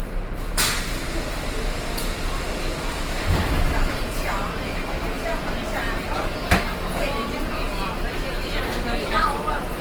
Roosevelt Rd., Taipei City - Tamsui Line (Taipei Metro)
from Taipower Building Station to Chiang Kai-Shek Memorial Hall Station, Binaural recordings, Sony PCM D50 + Soundman OKM II
Taipei City, Taiwan